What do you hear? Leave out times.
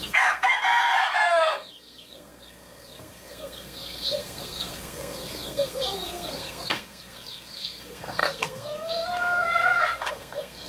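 Chickens.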